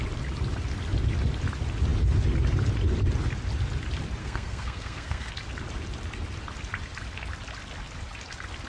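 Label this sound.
rain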